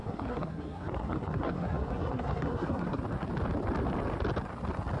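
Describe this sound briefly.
Wind rushing and buffeting against the microphone from a moving car, with road and tyre noise underneath. It is loud and steady, fluttering irregularly without letting up.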